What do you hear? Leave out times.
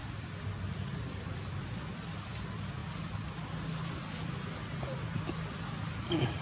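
A steady, high-pitched drone of insects, with faint rustles and ticks now and then.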